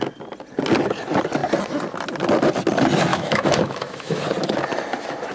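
Plastic door trim panel scraping, creaking and clicking against the door as it is pushed and worked into place by hand, in an irregular run of short scrapes and knocks.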